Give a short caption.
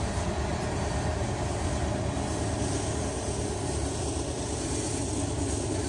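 Covered hopper cars of a Union Pacific freight train rolling past: a steady, loud rumble and clatter of steel wheels on the rails.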